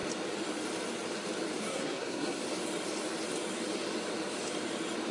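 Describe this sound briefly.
Steady faint hum of workshop machinery.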